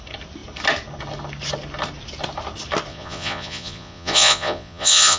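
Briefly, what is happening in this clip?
Hand socket ratchet clicking in short runs as the front brake caliper's mounting bolts are tightened, among scattered clicks and knocks of metal parts being handled.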